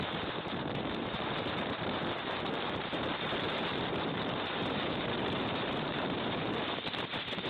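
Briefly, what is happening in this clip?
Loud, steady wind noise buffeting the microphone aboard a sailing yacht, drowning out everything else.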